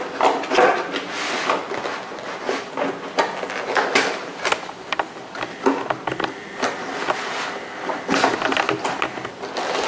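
Cardboard box being handled and opened on a tabletop: irregular scraping, rustling and sharp taps as the flaps and lid are worked loose, with a cluster of sharper clicks about two-thirds of the way in.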